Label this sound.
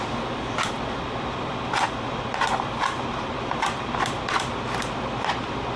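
clicking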